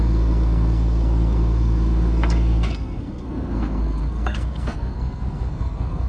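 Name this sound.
boat engine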